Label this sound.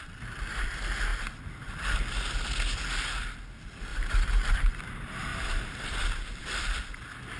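skis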